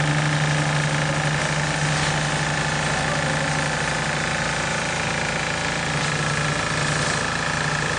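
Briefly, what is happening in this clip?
Engine of concrete-pouring machinery running steadily with a constant low hum, no change in pitch.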